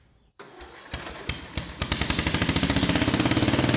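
Riding lawn mower engine turned over by its electric starter, firing on starting fluid about two seconds in. It then runs with loud, rapid exhaust pulses through an open header with no muffler, burning off the starting fluid.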